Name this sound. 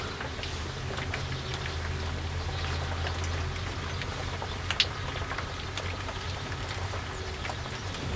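pattering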